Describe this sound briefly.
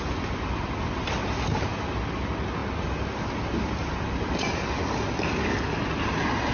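McNeilus rear-loader garbage truck's engine running steadily as trash bags are thrown into its rear hopper.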